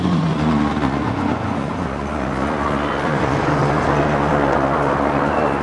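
City street traffic: a motor vehicle engine running with a low steady hum, and traffic noise swelling in the middle.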